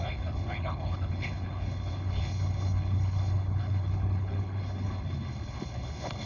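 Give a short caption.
Outdoor playing-field ambience.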